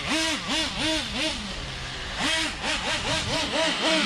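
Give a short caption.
Traxxas Revo 3.3 nitro truggy's small two-stroke glow engine revving in quick throttle blips.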